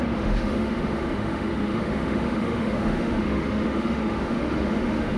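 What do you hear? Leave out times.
Caterpillar 420F IT backhoe loader's diesel engine running steadily under hydraulic load while the backhoe arm is worked.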